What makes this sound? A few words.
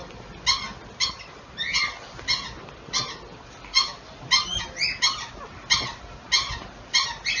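dog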